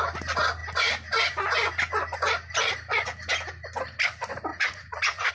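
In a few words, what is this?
chukar partridge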